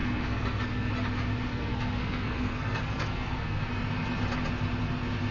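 New Holland TM165 tractor engine running steadily under load while driving a topper, heard from inside the cab.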